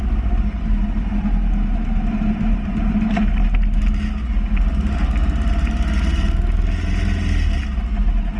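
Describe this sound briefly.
Motorcycle engine running steadily at road speed.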